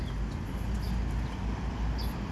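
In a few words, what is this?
vehicle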